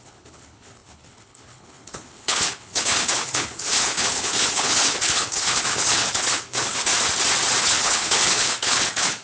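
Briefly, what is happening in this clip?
Ground fountain firework crackling.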